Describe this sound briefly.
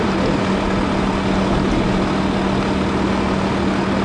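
A steady mechanical hum with one constant low tone and a low rumble, like an idling engine or machine running off-picture.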